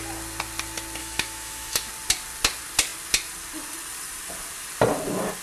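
Breaded chicken sizzling in a frying pan while tomato sauce is shaken out of an upturned glass jar over it. About ten sharp taps come over the first three and a half seconds, growing louder, as the jar is knocked to free the sauce. A single louder, short wet thud follows about five seconds in.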